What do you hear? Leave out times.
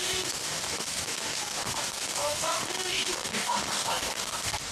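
A steady, dense crackling patter that runs throughout.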